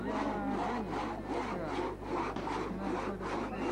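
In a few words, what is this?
hand saw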